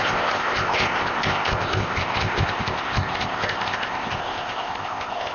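OO gauge model coaches' metal wheels clattering over rail joints and pointwork, a rapid patter of clicks that thins out about three and a half seconds in as the last coach runs past.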